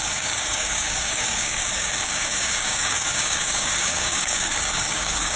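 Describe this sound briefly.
Rice-flour discs deep-frying in hot oil in a kadai make a steady sizzle.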